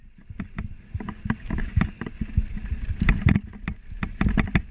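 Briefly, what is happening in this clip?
Downhill mountain bike ridden fast over a rough dirt trail: continuous rattling and knocking of the bike and its tyres over the ground, with a low rumble, easing off briefly a few times.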